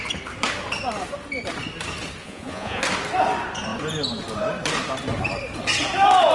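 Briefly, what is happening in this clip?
Badminton in a large sports hall: frequent sharp knocks of rackets striking shuttlecocks from several courts, mixed with players' and onlookers' voices, all echoing in the hall.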